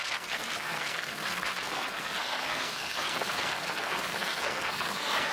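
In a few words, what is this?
camera noise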